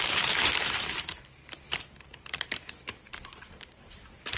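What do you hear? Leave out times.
Plastic wrap around a premade sandwich crinkling and crackling as it is peeled open by hand, in long stretches.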